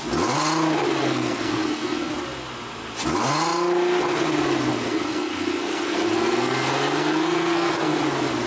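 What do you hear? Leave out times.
A 2003 Volkswagen GTI's 24-valve VR6 engine heard at its stock twin-tip exhaust. After a couple of sharp clicks.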